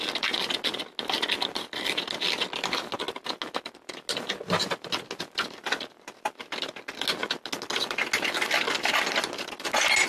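Scissors snipping through a small paperboard milk carton: an irregular run of sharp clicks and scraping cuts, with the carton's cardboard rustling and creasing as it is turned in the hands. A louder crackle comes near the end.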